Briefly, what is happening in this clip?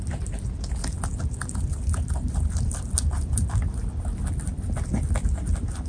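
Two rabbits chewing lettuce and other leafy greens, heard as quick, crisp crunching clicks.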